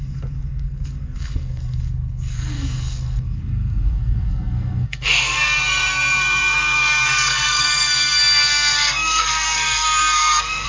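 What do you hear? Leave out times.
A handheld electric power tool running in several long runs.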